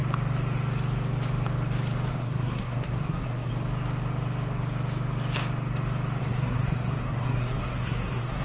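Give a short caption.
A steady low hum with an even level throughout, with a few faint, sharp ticks.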